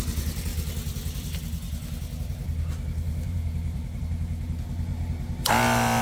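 12-volt twin-cylinder air compressor running with a fast, steady pulse, pumping air into a strapped tractor tire to seat its bead. Near the end the sound jumps louder and a higher steady hum joins in.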